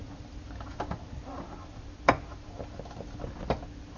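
Three sharp plastic clicks, the loudest a little past halfway, as a dishwasher's lower spray arm is lifted and worked onto its center hub.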